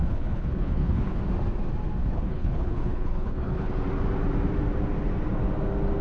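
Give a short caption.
Car driving at highway speed, heard from inside the cabin: a loud steady rush of road and wind noise.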